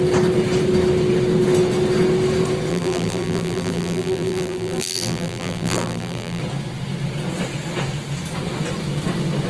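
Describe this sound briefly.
Hakone Tozan Railway electric train running on the mountain line, heard from inside the driver's cab: a steady rumble of wheels on rails and running gear.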